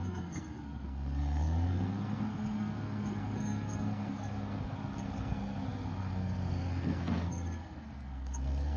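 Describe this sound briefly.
Caterpillar D6R XL bulldozer's diesel engine running steadily.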